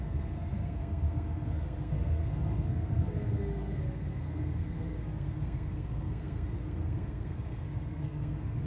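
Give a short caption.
Ride inside a transit vehicle moving along a city street: a steady low rumble of engine and road.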